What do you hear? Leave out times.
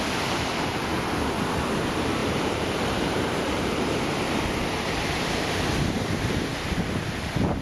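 Rushing water of a mountain stream in spate, swollen with typhoon rain and pouring white over rocks and a concrete weir: a loud, steady rush.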